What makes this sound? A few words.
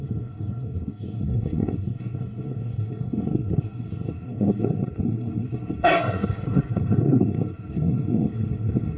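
train horn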